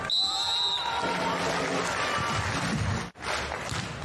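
A referee's whistle blows briefly just after the start, then stadium crowd noise with a voice over it. The sound cuts out abruptly a little past three seconds in, and a sharp volleyball hit comes near the end.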